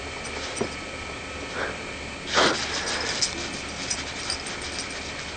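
Steady hiss of an old camcorder recording, with a few faint ticks and one short breathy sound about two and a half seconds in.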